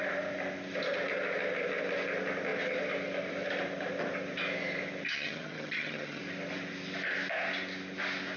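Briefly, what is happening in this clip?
An angled broom sweeping a hard floor in repeated scratchy brushing strokes, with a few sharp knocks, over a steady low electrical hum.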